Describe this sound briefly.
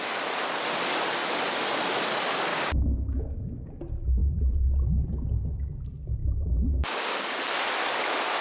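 Surf washing on a shore.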